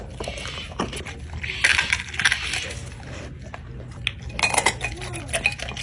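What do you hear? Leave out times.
A dog eating wet raw food from a plate: licking, lapping and chewing, with the plate clinking and scraping against the concrete floor as it is pushed around.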